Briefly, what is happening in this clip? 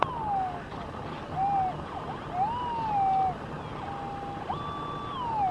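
Metal detector's audio signal as the large search coil sweeps over a dug hole: a steady tone that repeatedly swells up in pitch and falls back with each pass, a target response that seems to come from deep down.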